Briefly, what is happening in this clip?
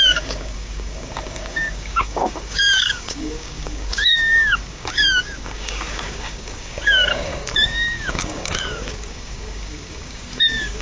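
Three-week-old ginger kittens mewing.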